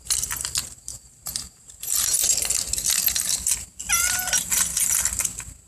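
A kitten gives one short meow, falling in pitch, a little past halfway through. Bursts of crackly rustling come before and after it, the loudest just before the meow, and stop about a second before the end.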